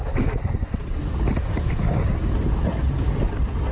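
Off-road vehicle driving on a dirt trail: a steady low rumble with wind buffeting the microphone and scattered knocks and rattles.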